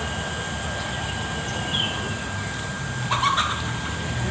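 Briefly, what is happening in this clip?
Steady outdoor background of a low hum.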